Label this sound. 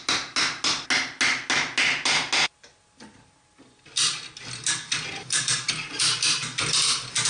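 hammer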